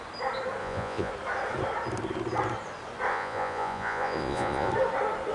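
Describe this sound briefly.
A dog barking and yipping, with people's voices talking.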